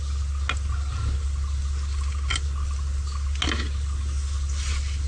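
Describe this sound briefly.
A metal bar poking and scraping into a drain pipe opening full of crusted grease and soap scum, giving a few sharp clicks against the pipe.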